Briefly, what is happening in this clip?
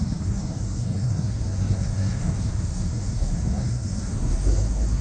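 Steady outdoor background noise: a low rumble with a faint high hiss, and no distinct event.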